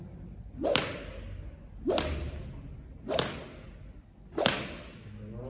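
Horse-training whip swung four times, a little over a second apart, each stroke a quick swish ending in a sharp crack. The whip is being used to get a horse used to it (whip desensitization).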